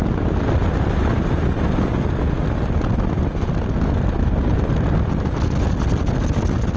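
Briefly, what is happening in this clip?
BMW F10 535i's turbocharged straight-six pulling hard through a timed autocross run, mixed with heavy wind noise on the microphone.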